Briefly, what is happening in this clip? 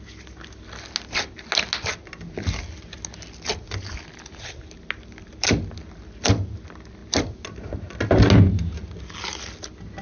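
Hands squeezing, kneading and stretching glossy slime mixed with sequins and glitter: irregular sticky pops, clicks and crackles from trapped air, with a couple of louder squelches along the way.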